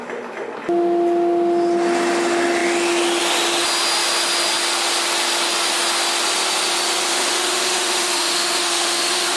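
Job site table saw switched on about a second in and running free with a steady motor whine. A rushing air noise builds up over the next two seconds and then holds steady. The blade is not yet cutting.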